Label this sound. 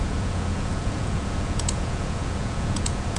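computer mouse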